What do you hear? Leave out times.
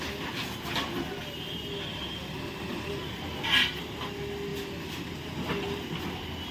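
Diesel engines of JCB machines running steadily during demolition.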